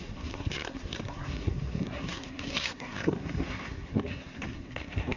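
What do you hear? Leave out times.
Wind buffeting the microphone over a steady low hum, with irregular crunches and scrapes of an ice-crusted snow surface as a child crawls and slides across it.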